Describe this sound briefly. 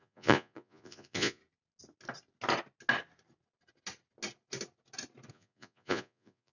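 Irregular clicks, scrapes and rustles of hands working the wires inside an open plastic power-strip housing.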